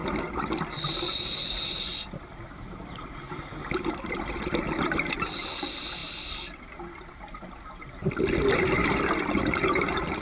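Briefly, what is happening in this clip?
Scuba diver breathing through a regulator underwater. Each breath is a short hiss on the inhale.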